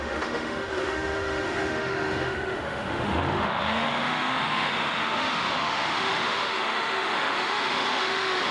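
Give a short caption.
Mud truck's Ford 460 big-block V8 running at lower revs.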